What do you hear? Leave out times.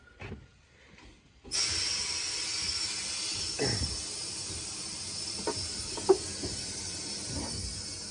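Steam locomotive, a Cockerill vertical-boilered shunter, hissing steam.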